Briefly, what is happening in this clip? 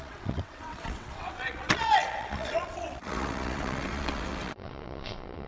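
Wind rumbling on the microphone.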